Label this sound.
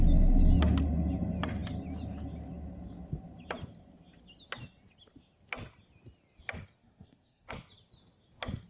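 wood chopping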